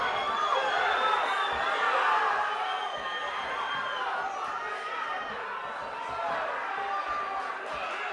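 Small crowd of spectators shouting and cheering during the fight, many voices yelling over one another without a break.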